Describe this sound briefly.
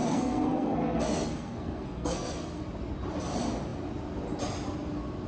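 Steady room hum with a low tone running through it.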